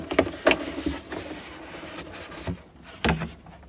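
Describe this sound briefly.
Cardboard box and packaging being handled as the lid is lifted off and the keyboard inside is touched: soft rustles and scrapes with a few sharp knocks and clicks spread through.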